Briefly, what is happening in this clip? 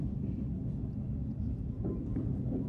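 A State Railway of Thailand passenger train running along the track, heard from inside the carriage: a steady low rumble from the wheels and running gear.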